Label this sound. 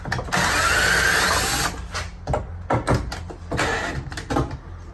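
drill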